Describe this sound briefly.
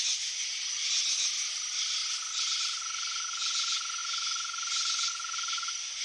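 Crickets chirping in a dense, continuous high-pitched chorus of fast pulsing chirps, from an evening nature recording.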